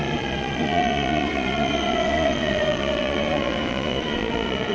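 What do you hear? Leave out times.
Seoul Subway Line 8 electric train pulling out of the station, its traction motors whining in several layered tones that glide steadily down in pitch over the rumble of wheels on rail.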